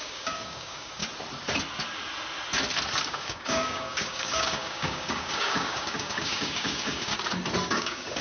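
Automatic granule packing machine running: clicking and clattering as its parts cycle, with rushes of air hiss from its pneumatic cylinders every few seconds.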